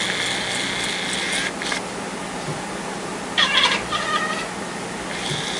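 Domestic cat making its bird-like chirping noise at the door, a short burst of rapid chirps about three and a half seconds in. A steady high-pitched tone sounds at the start and again near the end.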